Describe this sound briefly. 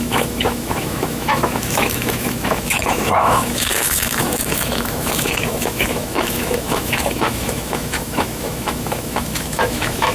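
Close-miked chewing of a roll of crisp dried laver wrapped around rice and mustard-leaf kimchi: faint crunchy bites and mouth clicks.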